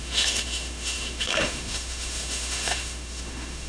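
Crisp rustling and crackling of a small cardboard and paper packet being handled, with one sharp crackle about one and a half seconds in and fainter rustles around it.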